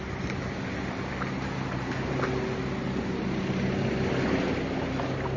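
Backhoe loader's diesel engine running steadily close by, with small waves washing onto the sand.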